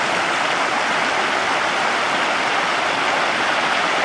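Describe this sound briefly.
Small rocky stream running fast over stones and shallow riffles: a steady, unbroken rush of water.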